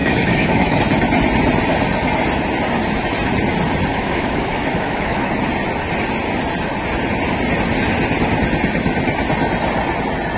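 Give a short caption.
Express passenger train hauled by a WAP-7 electric locomotive running past at speed: a loud, steady rush and rumble of coaches and wheels on the rails.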